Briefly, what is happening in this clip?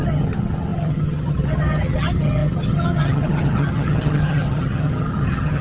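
Busy outdoor market lane: scattered chatter of vendors and shoppers over a steady low rumble of motorbikes riding slowly between the stalls.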